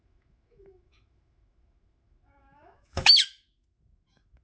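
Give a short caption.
Indian ringneck parakeet calling.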